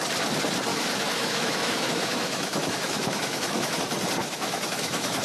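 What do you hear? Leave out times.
6-inch scale steam traction engine under way on the road: a fast, steady chuffing exhaust with the clatter of its engine motion.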